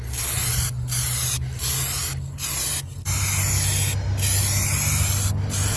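Aerosol can of SEM high-build primer spraying a first coat onto a car's rocker panel. The hiss comes in passes, breaking off and restarting several times. A steady low hum runs underneath.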